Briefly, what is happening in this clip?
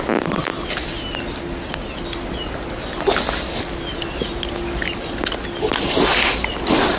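A Shiba Inu gnawing and crunching stock-boiled chicken carcass bones, in scattered clicks and short crackly bursts.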